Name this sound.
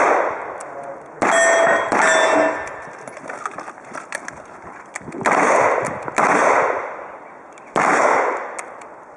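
revolver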